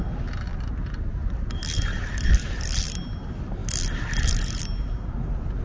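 Fishing reel whirring in several short bursts of about half a second each as line is cranked in against a hooked fish, over a low rumble.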